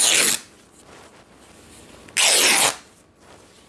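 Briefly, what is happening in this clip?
Scissors cutting fabric into long strips: a few scattered snips first.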